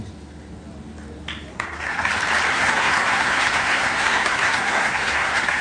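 Audience applause in a hall, rising in about two seconds in and then holding steady. Before it there are a few faint knocks in a quiet room.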